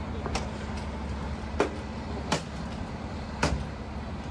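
Steady low hum of an idling fire truck engine, with five sharp metallic clicks at uneven intervals of about a second, from a grip hoist being worked to pull the car up on its wire rope.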